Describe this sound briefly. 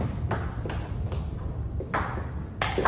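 Table tennis rally.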